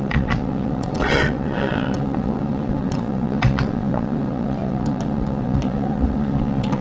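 Scattered clicks of a computer keyboard and mouse, about a dozen spread unevenly, with one louder, short rustling noise about a second in, over a steady low hum.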